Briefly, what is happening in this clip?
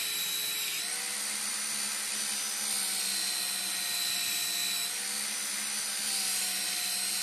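Einhell TC-BS 8038 belt sander running while a steel blade is ground on its belt to sharpen the edge. The motor's pitch drops and recovers several times as the blade is pressed on and lifted.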